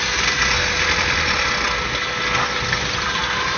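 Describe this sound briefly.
Diesel engines of two working excavators, a Volvo EW145B wheeled excavator and a Doosan DX140, running steadily under load with a steady high whine over them as their buckets swing and dump sand into a tractor trolley.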